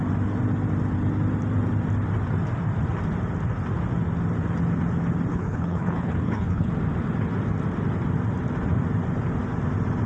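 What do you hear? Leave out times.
Steady road noise inside a moving car's cabin.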